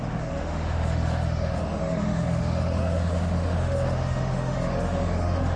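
Wheat threshing machine running steadily at work: a constant low engine drone with a steady hum over it.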